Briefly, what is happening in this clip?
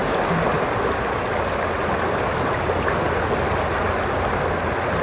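River water rushing over a shallow, rocky riffle: a steady, even rush of flowing water.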